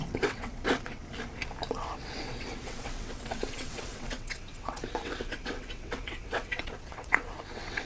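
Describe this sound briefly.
Chewing and crunching on crisp, freshly fried karaage: irregular crackly crunches.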